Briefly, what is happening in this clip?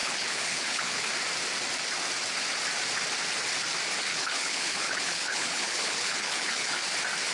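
Hail pelting down: a steady heavy hiss of falling hail and rain on the pavement, with scattered sharp clicks of individual hailstones striking hard surfaces.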